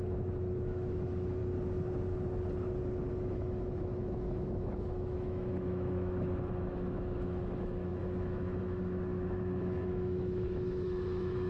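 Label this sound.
outboard motor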